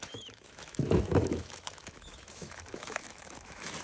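Clear plastic bag crinkling and crackling as it is handled and pulled at, with a louder bump about a second in.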